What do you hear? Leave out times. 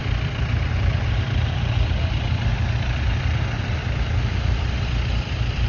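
Wind buffeting the microphone on an exposed mountainside: a steady low rumble with a hiss above it.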